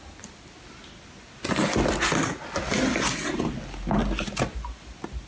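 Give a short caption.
Hands handling and turning a cardboard laptop box.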